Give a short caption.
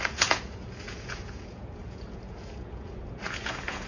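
Pink plastic bubble wrap crinkling and rustling as it is peeled off a small object by hand.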